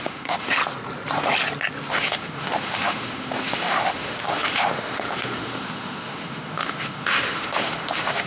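A hand squishing and turning marinated chicken pieces in a metal pot: irregular wet squelches and clicks.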